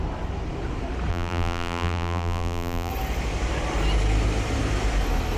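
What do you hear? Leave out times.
City street ambience: a steady wash of traffic noise.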